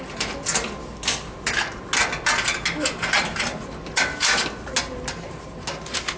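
Padlock on a steel school locker being worked by hand: a run of quick metallic clicks and clacks as the lock is turned, pulled off the latch and the locker door opened.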